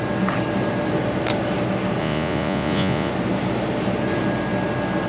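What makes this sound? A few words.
handling clicks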